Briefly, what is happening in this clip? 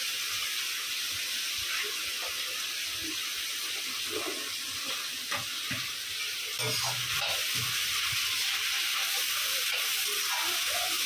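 Chopped cabbage and capsicum sizzling steadily as they sauté in a metal kadai.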